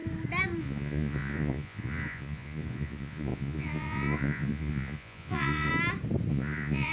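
Crows cawing about five times in short, wavering calls, over a child's voice and a steady low background noise.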